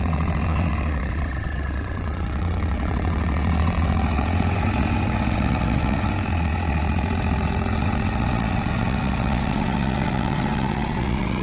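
Diesel tractor engines running hard and steady under heavy pulling load in a tractor tug-of-war, their pitch dipping slightly about two seconds in and then holding.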